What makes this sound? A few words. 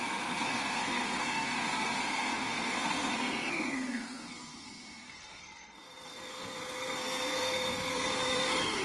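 electric motor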